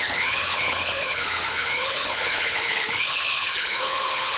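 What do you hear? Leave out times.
Electric drill turning a homemade paddle mixer through mortar mix in a bucket, its motor whine wavering up and down in pitch as the load on the paddle changes.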